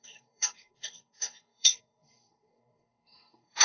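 A spoon tapping against the rim of a food-processor bowl to knock spice paste off it: light, sharp clicks about two to three a second, stopping about two seconds in. Near the end comes a louder clatter of kitchenware.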